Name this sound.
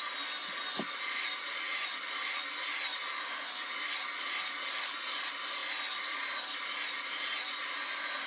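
hair dryer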